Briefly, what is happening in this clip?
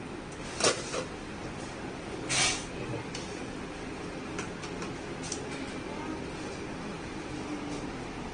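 Serving spoons and plastic container lids clattering against bowls and plates at a dining table, a few short sharp clinks and knocks over a steady background hum.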